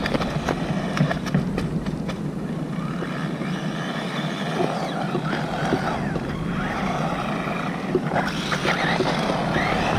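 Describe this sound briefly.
Small 1/20-scale electric RC car (Wltoys 20409) driving on cracked asphalt: a motor-and-gear whine that rises and falls in pitch in several spells as it speeds up and passes, with tyre noise and small clicks.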